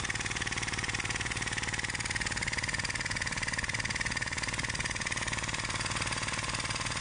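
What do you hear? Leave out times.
A Sanborn 4 HP vertical piston air compressor, driven by its 230 V electric motor, running steadily. The pump beats in a fast, even rhythm over a constant motor hum.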